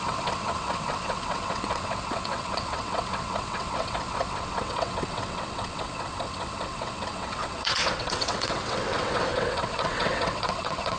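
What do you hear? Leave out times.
Small electric motor-generator running steadily, a light, even whirring buzz, while it lights two small bulbs from its output. A few sharp clicks break in, the loudest a quick double click late on.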